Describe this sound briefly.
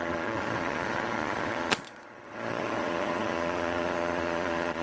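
Ford F-150 pickup truck engine idling steadily.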